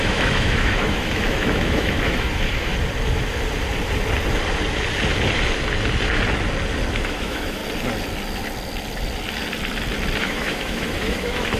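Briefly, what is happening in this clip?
Wind blowing across the camera microphone, mixed with mountain bike tyre rumble on a dirt road.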